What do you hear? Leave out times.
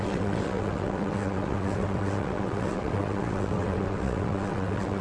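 Graphite pencil sketching on sketchbook paper: short, light scratchy strokes, over a steady low hum.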